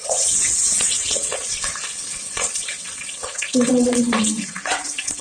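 Sliced onions dropped into hot oil in an aluminium pot, sizzling in a burst for about a second, then a fainter sizzle with light scraping clicks.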